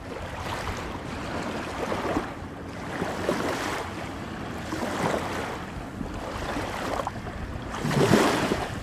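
Small waves washing and splashing against jetty rocks, surging every second or so, with the biggest splash near the end.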